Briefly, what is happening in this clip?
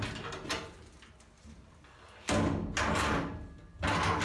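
Metal storage-bin door on a box truck being worked open and banged shut several times, the paddle-handle latch and its linkage rod clacking.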